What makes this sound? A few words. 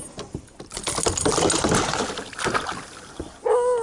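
fish splashing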